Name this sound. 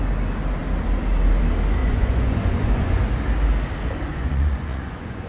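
traffic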